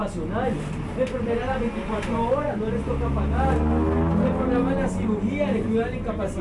Universidad Nacional de Colombia, Avenida Carrera 30 #, Bogota, Cundinamarca, Colombia - FOr the old people
Alguien que vende esferos para mantener a unos ancianos.